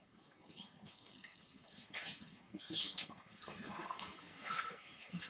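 Infant macaque giving a run of high, thin squeals, the loudest about one and a half seconds in, followed by fainter scuffling and small sounds as an older juvenile grabs at it beside its mother.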